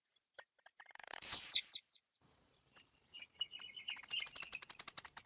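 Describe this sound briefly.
Blue-black grassquit (tiziu) singing.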